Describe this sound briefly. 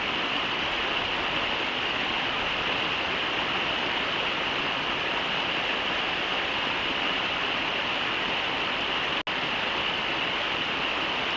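Steady rush of the Brooks River's water, an even hiss with no separate splashes.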